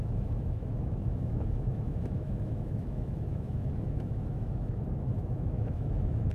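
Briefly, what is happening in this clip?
Steady low rumble of a car driving, heard from inside the cabin: engine and tyre noise on a snow-covered road.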